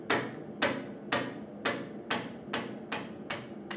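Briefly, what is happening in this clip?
Steady hammering on a hot die key being driven into a power hammer's die dovetail.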